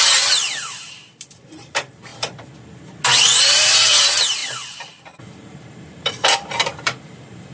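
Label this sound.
miter saw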